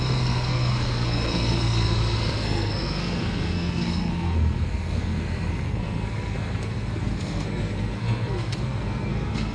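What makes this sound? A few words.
vehicle engine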